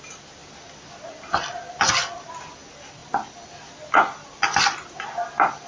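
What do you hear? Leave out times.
Metal spoon scraping and clinking against a stainless steel bowl while stirring coarsely ground peanuts, in short separate strokes with pauses between them.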